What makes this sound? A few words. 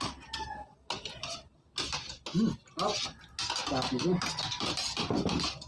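cutlery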